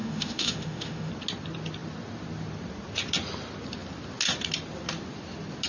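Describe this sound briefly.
Snap-off utility knife cutting and scraping the sheath of a power cord.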